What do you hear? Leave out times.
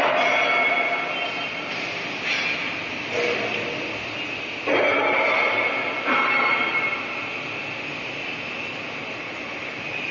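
A six-colour flexographic printing press with its die-cutting unit and conveyor running steadily: a continuous mechanical machine noise with a steady higher-pitched band, and louder surges a few times.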